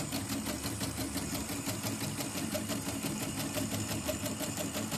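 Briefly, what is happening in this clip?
CNY E900 portable embroidery machine running a stitching test, a rapid, steady mechanical chatter from the needle drive. The mechanism still sounds dry all over, and the technician means to trace where the noises come from.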